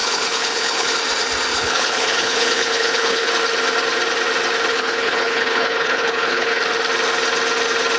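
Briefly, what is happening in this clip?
Metal lathe running, turning a bronze bushing held on an expanding mandrel between centers: a steady machine hum with a hissy cutting sound on top.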